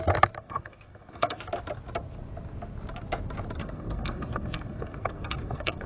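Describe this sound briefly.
Golf clubs rattling and clinking in a bag on a moving golf cart.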